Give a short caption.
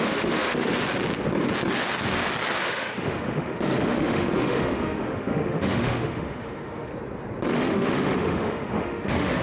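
Multi-shot firework cake firing.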